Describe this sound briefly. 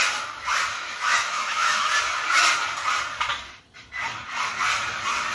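Kyosho Mini-Z AWD 1/28 RC car drifting on a tiled floor: a steady electric motor whine with the tyres scraping and squeaking across the tiles and frequent small clicks.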